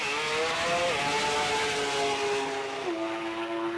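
Drag-race car engine at full throttle, launching hard and accelerating down the strip. The engine note climbs and drops in steps about a second in and again about three seconds in, as it shifts up through the gears.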